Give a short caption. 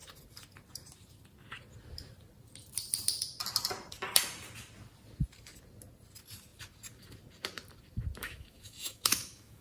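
Small plastic cups and toys handled on a table.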